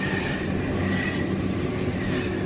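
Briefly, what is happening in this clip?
Mitsubishi Fuso Fighter truck's turbocharged diesel engine running steadily under way, heard from inside the cab, with short high whistles now and then from the turbo.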